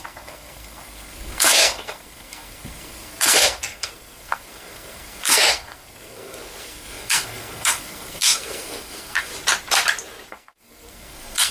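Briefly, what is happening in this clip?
Crosman DPMS SBR CO2-powered 4.5 mm BB rifle firing single shots.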